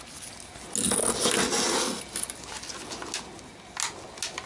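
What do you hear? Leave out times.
Handling noise on a workbench as solder wire is pulled off its spool.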